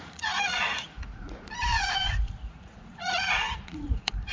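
An animal calling over and over: a short, wavering, high cry about every second and a half.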